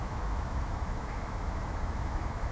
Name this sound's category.
Soundscapes > Nature